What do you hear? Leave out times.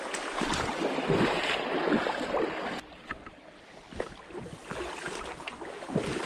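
Shallow stream water rushing and sloshing close by, with small splashes from wading.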